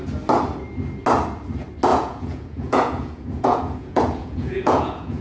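Leather cricket ball bounced again and again on the face of an SS Gunther English willow bat, a crisp wooden knock about every three-quarters of a second with a short ring after each. This is a ping test of the willow: the sharper the knock, the better the bat's hitting power.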